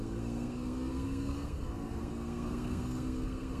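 Yamaha dual-sport motorcycle engine accelerating hard to pass a car, its pitch rising, then an upshift about one and a half seconds in, after which it pulls on at a lower pitch. A steady wind rumble on the rider's microphone runs underneath.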